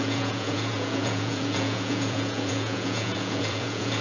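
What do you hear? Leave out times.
Steady low mechanical hum under a constant hiss, with faint scattered ticks.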